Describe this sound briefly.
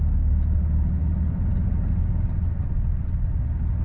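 Semi truck's diesel engine running steadily at low speed, heard from inside the cab as the truck rolls slowly into a truck stop lot.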